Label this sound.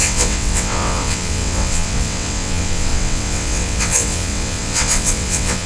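keyboard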